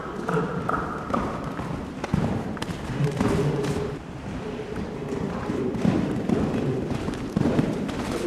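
Hoofbeats of two horses running loose on the sand footing of an indoor arena, a string of dull thuds, with voices or a whinny heard at times over them.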